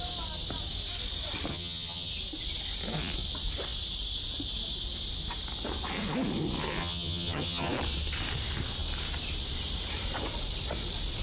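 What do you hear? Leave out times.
Steady, high-pitched chorus of summer insects, with a low rumble of wind or handling underneath.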